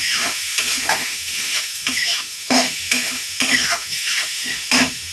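Spatula stirring and scraping wet masala (ground spices and ginger-garlic paste, with a little water just added) around a non-stick kadai, the mixture sizzling in hot oil. Irregular scrapes and taps of the spatula on the pan sound over a steady sizzle.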